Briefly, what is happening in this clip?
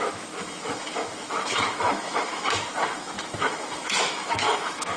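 Golden retriever panting and scuffling as it mouths and paws at a cat in a rough tussle, with irregular clicks and rustles of paws, teeth and fur.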